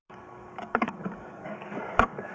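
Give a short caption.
Irregular clicks and knocks of a sewer inspection camera's push cable and reel as the camera is pulled back out of the drain line, over a steady low hum.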